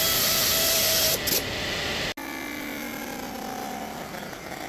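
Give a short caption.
Air die grinder with a carbide burr running at high speed, deburring the freshly surfaced deck of a Toyota 3VZ cast-iron engine block, with a few brief dips as the burr is lifted or moved.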